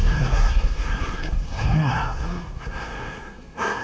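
Mountain bike rolling down a dirt trail over leaf litter, with a low rumble of trail and wind noise on the rider-mounted camera that fades as the bike slows to a stop. The rider's breathing is heard, with a short rising-and-falling vocal sound about two seconds in.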